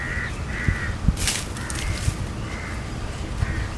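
A crow cawing in short calls, about one a second, over a low steady rumble, with a brief rustling hiss about one and a half seconds in.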